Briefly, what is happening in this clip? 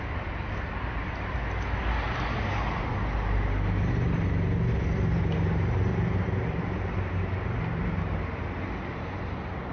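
Outdoor town ambience of road traffic.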